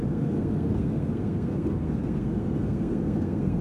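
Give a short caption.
Airbus airliner's jet engines running steadily at low power, heard from inside the passenger cabin while taxiing: an even low rumble with no rise in power.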